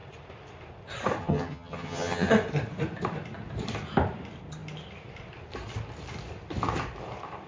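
Cat clawing and biting a crinkly dragonfly wand toy on a corrugated-cardboard scratcher: irregular rustling and scratching in bursts from about a second in, with a few sharper scrapes.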